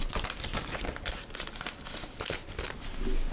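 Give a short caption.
Foil trading-card pack wrapper crinkling and tearing as it is opened and handled, in a series of faint, irregular crackles.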